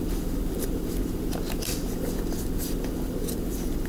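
A single sharp click a little under two seconds in, over faint soft rustles and a steady low hum.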